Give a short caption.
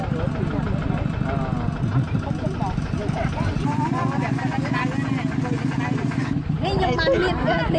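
Single-cylinder diesel engine of a two-wheel 'scissor tractor' chugging steadily at an even, rapid beat while pulling a loaded passenger trailer.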